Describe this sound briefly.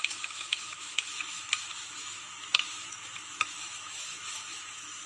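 Rolling pin working naan dough on a floured wooden board: a run of light, irregular clicks and taps.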